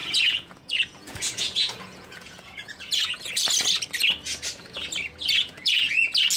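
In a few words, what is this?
budgie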